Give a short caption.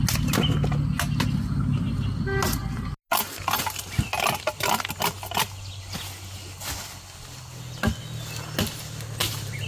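Sugarcane being cut by hand.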